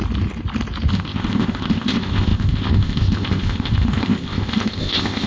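Lake ice crackling and ticking in many small irregular clicks over a low rumble, with a few brief high tinkles about four and a half seconds in, as the ice shifts at the edge of an opening lead.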